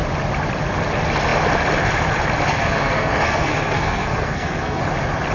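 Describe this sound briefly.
Small waves washing over a rocky shoreline.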